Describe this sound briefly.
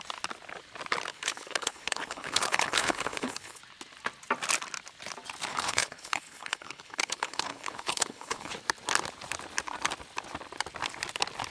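Plastic flour packets crinkling and crackling as they are torn open, squeezed and emptied into a steel bowl.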